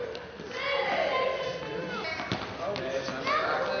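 Young children's voices echoing in a large sports hall, with a few sharp thuds of tennis balls hitting the hard floor.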